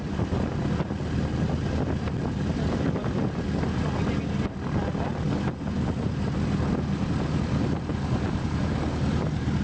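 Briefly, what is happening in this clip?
Light aircraft's piston engine and propeller running steadily at low taxiing revs, heard from inside the cockpit. It is a constant low drone under loud airflow noise.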